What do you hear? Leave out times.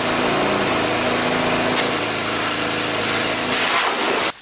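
Pressure washer jet blasting water onto the steel pickup bed to rinse off degreaser.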